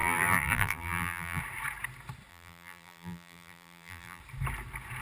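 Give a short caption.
Rushing whitewater of a river rapid, picked up by a GoPro camera, with close splashing and handling knocks from the kayak and paddle.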